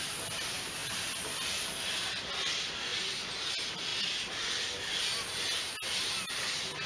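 Narrow-gauge steam locomotive hissing steam as it moves slowly forward, the hiss swelling and easing every second or so, with a few light clicks.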